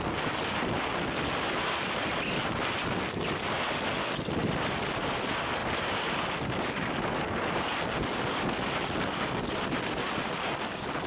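Strong wind buffeting the microphone of a camera on a windsurfing rig, a loud steady rush, with the hiss of the board skimming over choppy water and a few faint knocks from the chop.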